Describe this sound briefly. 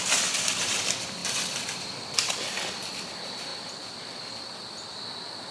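A compound bow shot at a whitetail buck.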